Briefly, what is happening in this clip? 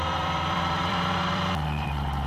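Suzuki Bandit 1200's inline-four engine running at a steady cruise, its pitch slowly rising and falling, over a heavy low rumble.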